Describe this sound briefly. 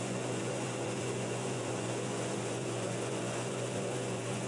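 Motor of an aluminium flat-bottom boat running steadily under way.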